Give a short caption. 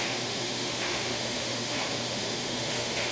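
Laundry room machines running: a steady hiss and low hum.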